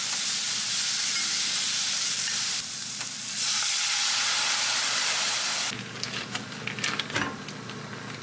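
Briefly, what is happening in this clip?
Food sizzling in a pot on a gas stove while wooden chopsticks stir it and tick against the pan, over a steady low hum.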